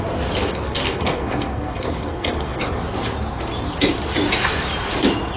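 Stainless steel pipe fittings and clamp clicking and clinking as a hose adapter is fitted onto a water tank's outlet pipe. The sharpest click comes about four seconds in.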